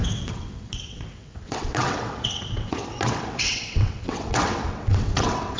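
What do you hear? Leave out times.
Squash rally: sharp knocks of the ball off rackets and the court walls, mixed with short, high squeaks of shoes on the court floor.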